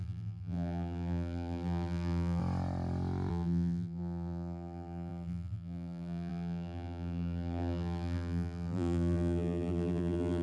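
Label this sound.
motorcycle engine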